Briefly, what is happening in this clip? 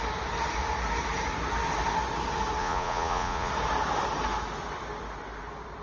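London Northwestern Railway Class 350 Desiro electric multiple unit passing through the station.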